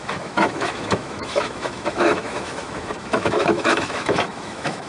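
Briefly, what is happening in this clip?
New pleated paper cabin pollen filter being handled and slid into its plastic housing.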